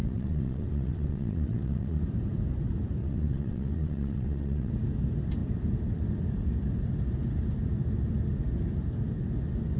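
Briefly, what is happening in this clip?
Steady low rumble inside the cabin of an Airbus A330-300 with Rolls-Royce Trent 700 engines, in flight on the approach.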